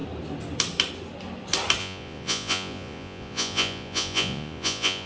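Magnification-increase button on a handheld mouse video magnifier being pressed again and again: a dozen or so sharp clicks, mostly in close pairs, as the zoom is stepped up.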